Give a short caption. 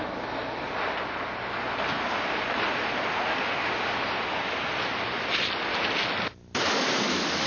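Ocean surf washing onto the shore, with wind on the microphone, as a steady rush.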